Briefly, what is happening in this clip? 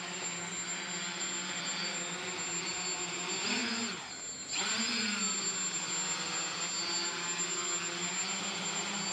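Small quadcopter's electric motors and propellers buzzing as it hovers low, the pitch wavering with the throttle.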